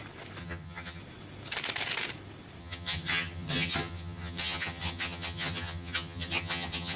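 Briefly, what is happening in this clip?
Kinder Joy egg wrappers crinkling and tearing as fingers peel them open.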